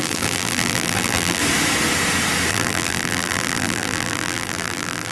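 CNC panel saw's main and scoring blades switched off: the steady motor hum cuts out a moment in, and the whir of the blades coasting down fades gradually.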